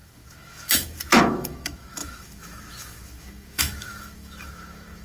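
Sharp snaps and clicks of plastic and metal as hoses and clamps are worked off a washing machine's water-inlet solenoid valve: two close together about half a second in, the second the loudest, and another about three and a half seconds in, with a few faint ticks between.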